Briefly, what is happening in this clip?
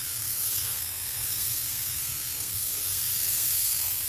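DeVilbiss TE20 gravity-feed spray gun hissing with compressed air as it sprays paint.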